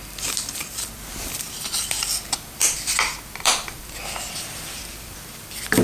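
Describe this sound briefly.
Wooden frame strips knocking and clacking against each other and the workbench as they are handled and fitted: about a dozen sharp, irregular knocks.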